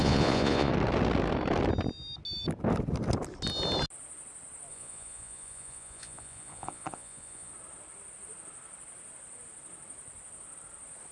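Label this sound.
wind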